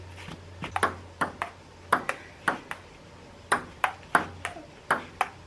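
Table tennis rally: a plastic ping-pong ball clicking back and forth between the paddles and an outdoor table, a steady run of sharp clicks about two to three a second.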